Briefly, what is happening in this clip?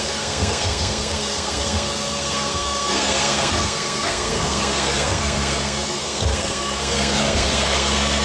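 Neato D7 robot vacuum running: a steady motor hum with a thin whine.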